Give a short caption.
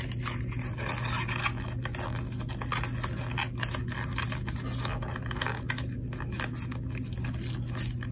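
Paper being folded and creased by hand: faint, irregular crinkling and scraping with small scattered ticks, over a steady low hum.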